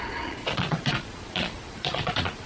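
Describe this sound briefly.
Typing on a computer keyboard: irregular key clicks in short runs with pauses between them.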